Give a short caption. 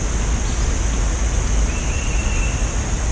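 Steady outdoor lake ambience: a low rumble under an even high hiss.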